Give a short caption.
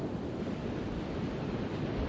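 Wind and waves: a steady rushing noise.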